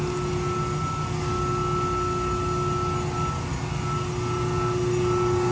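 Steady machine hum with a constant whine, typical of the CNC press brake's drive running at idle.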